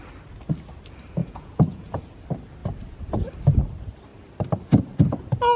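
A horse's hooves knocking and thudding on a wooden plank platform, one step at a time at an irregular pace. Near the end a drawn-out voice sets in, sliding slowly down in pitch.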